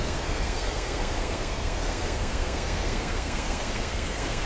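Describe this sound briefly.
Steady rush of a waterfall and the rocky river below it, an even wash of water noise with no breaks and a low rumble underneath.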